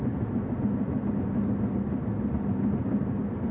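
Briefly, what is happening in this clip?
Steady drone of a car cruising at highway speed, heard from inside the cabin: even road and engine noise with a constant low hum that does not change.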